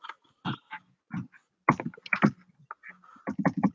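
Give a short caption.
Computer keyboard keystrokes.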